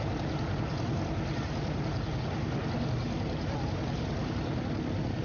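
Rolls-Royce Merlin piston aero engines of a WWII propeller warbird in flight, running with a loud, steady drone.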